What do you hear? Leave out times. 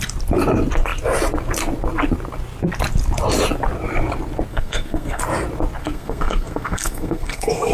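A person eating instant noodles close to a lapel microphone.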